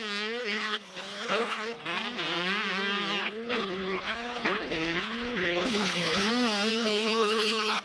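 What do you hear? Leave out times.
Motocross bike engines racing on a dirt track, revs rising and falling again and again as the riders accelerate, shift and back off over jumps and turns.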